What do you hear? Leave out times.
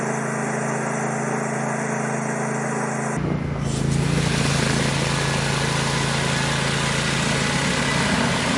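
A pressure washer runs steadily with a constant engine hum. High-pressure water hisses from a Mosmatic Hurricane undercarriage cleaner's spray head against a vehicle's underside and sides.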